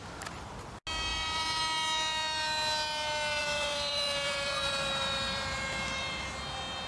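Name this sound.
RC plane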